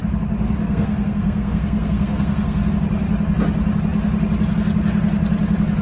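A Union Pacific diesel locomotive's engine running as the locomotive rolls slowly past at close range, a loud, steady low rumble.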